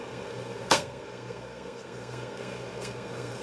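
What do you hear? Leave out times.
A steady low mechanical hum, as from a fan or appliance, with a few sharp clicks over it.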